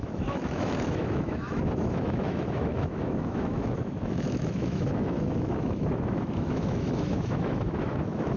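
Racing go-kart engines running steadily on the circuit.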